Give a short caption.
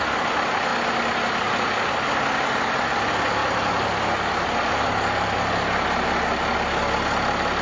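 First-generation Dodge Ram 350's Cummins 12-valve inline-six diesel engine running steadily at idle and low speed as the truck moves.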